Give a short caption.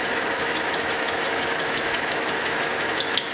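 Metal lathe running and facing the front of a brazed cast-iron lever casting held in a four-jaw chuck, the cutting tool taking off a glob of braze.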